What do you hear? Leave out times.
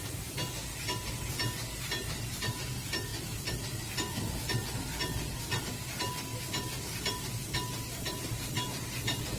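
Narrow-gauge steam tank locomotive heard from its footplate.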